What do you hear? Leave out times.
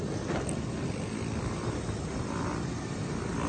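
Mini bike engines running and revving past, their pitch rising and falling as the riders pull wheelies.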